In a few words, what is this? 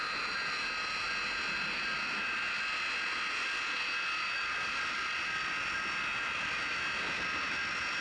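jet snowblower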